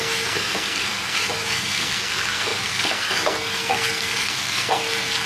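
Chopped amaranth greens sizzling in oil in a metal kadai, cooking in their own moisture with no water added. A wooden spatula stirs them continuously, scraping and knocking against the pan every second or so over a steady sizzle.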